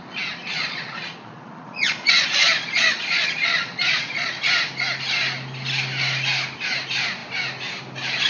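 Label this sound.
macaw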